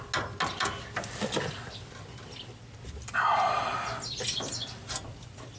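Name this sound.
wrench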